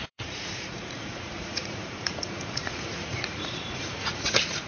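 Hands handling a paper craft pouch edged with foil tape: light scattered clicks and rustles, with a cluster of sharper clicks about four and a half seconds in. The sound drops out completely for a moment near the start.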